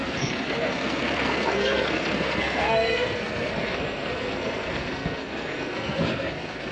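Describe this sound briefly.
Mercedes-Benz Unimog truck's diesel engine running as it pulls out and drives past, its pitch rising and falling as it moves off.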